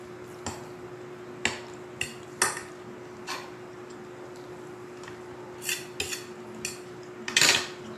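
Spoon and fork clinking and scraping against a plate while rice is scooped up, in irregular single taps, with the loudest cluster near the end. A steady low hum runs underneath.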